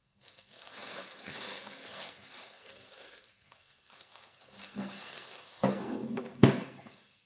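Plastic wrapping rustling and crinkling as it is pulled off a circular saw, with handling noises and a sharp knock about six and a half seconds in.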